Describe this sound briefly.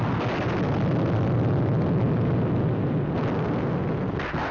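Tank gun and artillery fire: a dense, continuous run of booms and rumbling.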